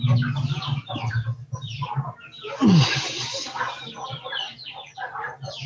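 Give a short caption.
Birds calling faintly over a video-call microphone.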